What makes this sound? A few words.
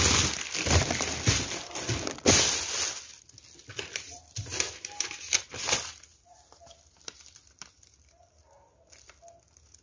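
plastic bag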